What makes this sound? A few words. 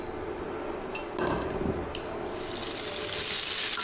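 stir-frying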